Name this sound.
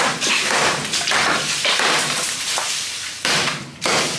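hammer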